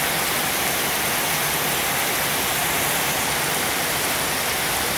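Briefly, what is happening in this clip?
Steady rain pouring down, an even hiss that does not let up.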